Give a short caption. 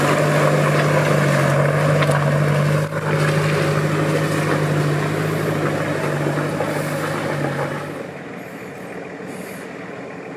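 A 4x4 off-road vehicle's engine working under load.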